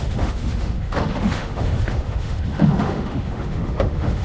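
Wind buffeting the microphone aboard a small fishing boat, a steady low rumble with irregular gusts, and water lapping at the hull.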